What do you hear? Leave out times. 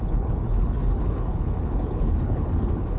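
Steady car engine and road rumble from moving vehicles, heavy in the low end, starting with a short rising engine note.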